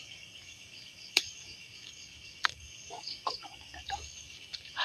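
Steady high-pitched chirring of night insects in the forest undergrowth. Two sharp clicks stand out, the first about one and a half seconds in and the second a little over a second later, with a few softer taps near the end.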